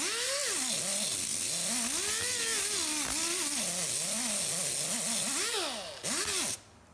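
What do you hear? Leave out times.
Pneumatic angle die grinder with a 3-inch abrasive disc sanding a metal part: a hiss with a whine that wavers up and down in pitch.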